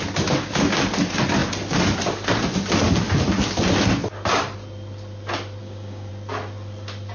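Latex balloons and their curling ribbons rubbing and bumping against the phone up close: a rapid run of rustling clicks for about four and a half seconds, ending in a sharp knock. After that only a steady low hum and a few faint clicks.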